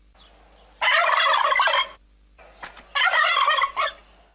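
Male turkey gobbling three times, about two seconds apart. The first gobble is already under way at the start.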